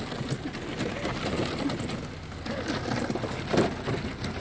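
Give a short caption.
Hard plastic wheels of a child's toy wagon rolling over gravel, a steady crunching rattle.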